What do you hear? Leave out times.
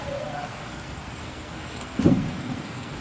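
Basset hound puppy giving about four short whimpers while it plays.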